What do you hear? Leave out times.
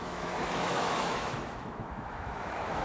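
Wind buffeting the microphone.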